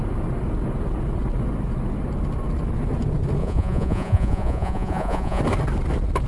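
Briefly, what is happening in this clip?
Car on the move heard from inside.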